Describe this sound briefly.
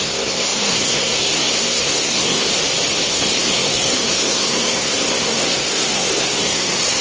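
Steady, even rush of falling water from a waterfall about 20 metres high, pouring into its plunge pool.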